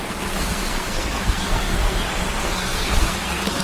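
Small forest stream running with a steady, even rush of water, with a few low thumps about one and a half seconds in and again near the end.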